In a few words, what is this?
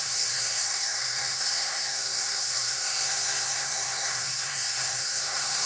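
power tool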